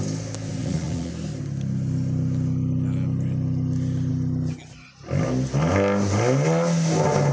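Audi TT 2.0 TFSI's turbocharged four-cylinder engine running through a full custom catback exhaust with quad tips. It holds a steady drone for about five seconds, drops out briefly, then revs with the pitch rising and falling before settling again.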